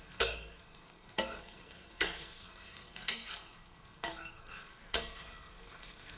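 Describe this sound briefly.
Steel spatula scraping and knocking against an iron dosa tawa, about ten sharp strokes, as the cooked dosa is loosened from the pan. A light sizzle runs underneath.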